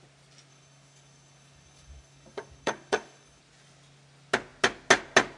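Hammer strikes fixing a wooden guide board to the jamb of a block wall: a quick run of sharp blows about two seconds in, then five more from about four seconds in, over a steady low hum.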